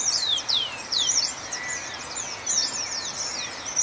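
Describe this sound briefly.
A chorus of wild birds chirping, many short high notes sweeping downward over and over against a steady background hiss. In the later part, lower, rougher calls join in.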